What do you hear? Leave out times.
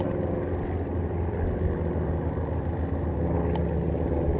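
Distant piston-engined biplanes droning steadily in formation.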